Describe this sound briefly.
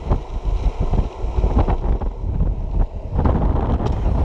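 Heavy wind buffeting the microphone over the steady rumble of longboard wheels rolling fast on asphalt, loud throughout and rising and falling with the gusts.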